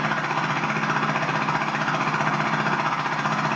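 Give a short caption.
A machine running steadily and loudly, an unbroken mechanical din with a low hum underneath; its purpose is not clear.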